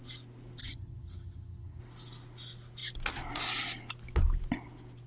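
Copic alcohol marker scratching across cardstock in a few short strokes, then the card being slid and turned on a cutting mat with a rustle, and a couple of dull knocks about four seconds in.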